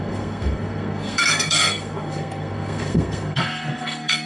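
Metal spoon and fork clinking against ceramic plates as leaf-wrapped cassava suman are served: a quick cluster of clinks a little over a second in and two more near the end. A low steady hum underneath stops about three and a half seconds in.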